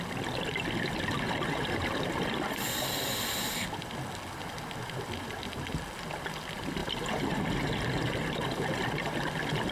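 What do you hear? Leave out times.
Underwater sound of a scuba diver breathing through a regulator: exhaled bubbles gurgle and rumble in slow swells, with three short high hisses.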